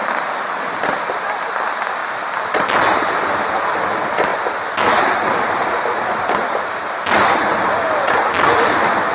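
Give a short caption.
Aerial fireworks shells bursting in the sky.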